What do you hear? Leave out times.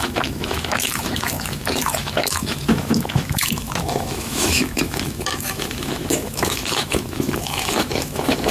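Close-miked chewing of a fried Korean potato hot dog, with wet mouth sounds and a steady run of irregular crunches.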